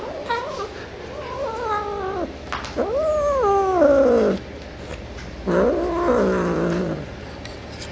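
Domestic cat yowling in four drawn-out calls, each rising and then falling in pitch; the third, about two and a half seconds in, is the longest and loudest.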